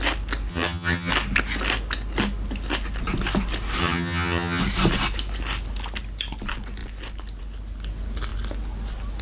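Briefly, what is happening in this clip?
Close-miked chewing of a bite of cheesy shrimp gratin.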